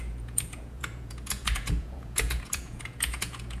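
Computer keyboard typing: a run of irregular, fairly quiet key clicks over a steady low hum.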